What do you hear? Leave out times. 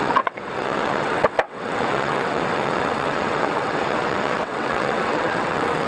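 Steady rushing of a river flowing over a waterfall.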